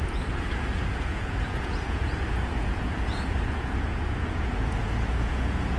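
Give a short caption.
Steady low outdoor rumble.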